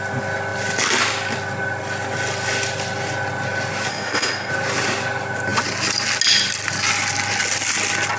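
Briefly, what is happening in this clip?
Plastic bubble wrap crinkling and rustling as packed parts are handled.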